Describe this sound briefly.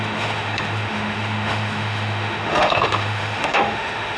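Sharp clicks and clanks of hands and tools working at a car battery's terminals and hold-down.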